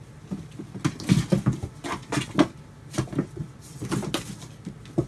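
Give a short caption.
Kittens scrabbling over a cardboard box: irregular bursts of claws scratching and paws pattering on the cardboard, with a few sharper knocks.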